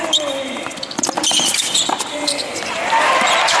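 Tennis rally: a ball struck back and forth with rackets, a sharp crack roughly every half second to second. About three seconds in, crowd cheering swells up as the point is won.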